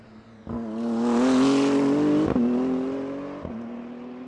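BMW M4 GT3's twin-turbo 3.0-litre inline-six race engine accelerating hard past, its note rising in pitch. Two quick upshifts come about two and a half seconds in and a second later, each dropping the pitch before it climbs again. It is loudest as the car goes by and fades as it pulls away.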